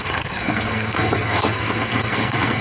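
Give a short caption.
Light plastic and metal clicks and knocks from a BMW E36 radiator being worked loose from its mounts in the engine bay.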